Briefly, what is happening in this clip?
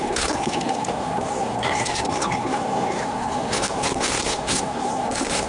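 Sharp sand being scooped from a plastic sand bag and poured into the top of a clay chimney pot: the bag crinkles, with many irregular crackles and taps as sand falls and is packed around the copper coil's inner flue.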